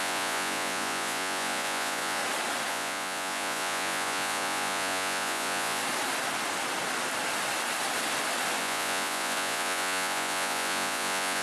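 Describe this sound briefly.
Heavy rain falling steadily, a dense even hiss with no thunder or distinct drops standing out.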